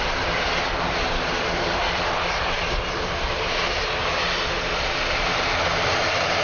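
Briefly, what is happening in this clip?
Airliner engines running steadily with several fixed tones.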